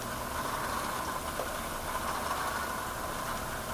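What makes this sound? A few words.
aquarium pump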